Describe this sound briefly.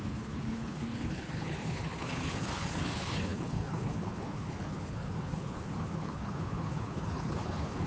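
Road traffic.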